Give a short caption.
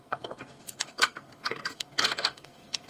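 Air-conditioning compressor being handled and set onto its mounting bracket on the engine.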